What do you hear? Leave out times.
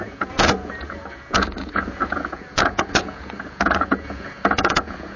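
Irregular sharp knocks and rattles, coming in quick bunches all through, from a camera and its mount jolting on a fat bike riding over a rough street, over steady street background noise.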